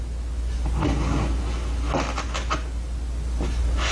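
Knife slicing down through a block of kinetic sand: two sharp clacks about a second apart as the blade meets the table beneath, followed by a few lighter ticks, and a short scraping hiss near the end.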